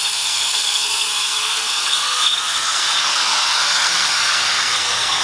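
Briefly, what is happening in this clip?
Handheld angle grinder with a cutting disc cutting into a block of sandstone. It is a steady, high grinding whine whose pitch wavers slightly as the disc is loaded.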